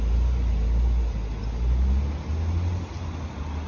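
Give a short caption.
Street traffic.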